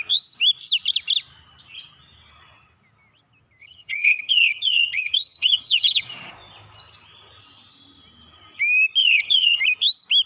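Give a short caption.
Oriental magpie-robin singing loud, rapid phrases of quick up-and-down whistled notes.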